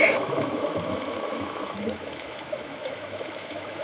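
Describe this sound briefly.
A scuba diver breathing through a regulator underwater: three long gushes of exhaled bubbles, each ending in a short hiss, with quieter stretches between breaths.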